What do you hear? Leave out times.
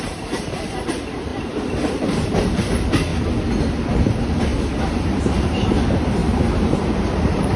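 Mumbai suburban local train (an electric multiple unit) running along the track, heard from the open doorway of a coach.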